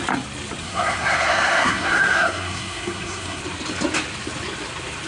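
A rooster crowing once, starting about a second in and lasting about a second and a half, with a sharp click just before it.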